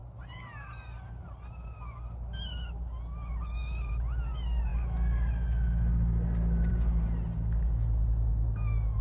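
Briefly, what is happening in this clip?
Young kittens mewing over and over in short, high, thin calls.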